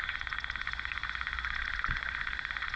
Utena, Lithuania, park river
underwater recordings in city's park
17 September 2015, 11:30